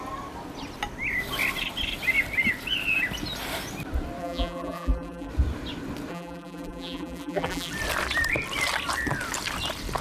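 Small songbirds chirping in short bursts, twice, with the soft squelch of hands kneading raw minced meat in a plastic bowl near the end.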